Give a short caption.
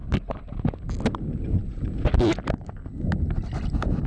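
Underwater water noise.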